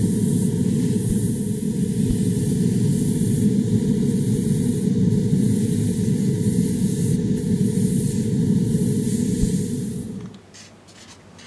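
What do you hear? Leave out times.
Airbrush spraying a flat clear varnish coat onto a plastic scale model: a steady hiss of air and atomised paint with slight flutter.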